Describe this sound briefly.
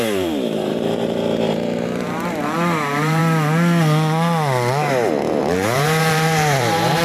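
Two-stroke chainsaw cross-cutting a thick mangium (acacia) log at high revs. The engine pitch wavers as the chain loads up in the cut, and it sinks sharply and recovers a few times.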